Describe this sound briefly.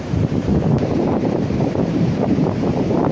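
Sea surf breaking and washing up the beach in a steady roar, with wind buffeting the microphone.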